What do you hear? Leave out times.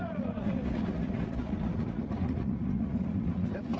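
Bobsled roller coaster ride.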